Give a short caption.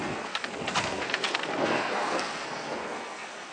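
Mountain e-bike riding down a dirt trail: tyres running over packed dirt, wind rushing over the microphone that swells and fades several times, and scattered sharp clicks and rattles from the bike.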